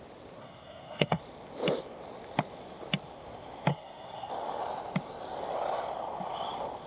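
A handful of short, sharp clicks and taps, irregularly spaced about half a second to a second apart, over faint background noise.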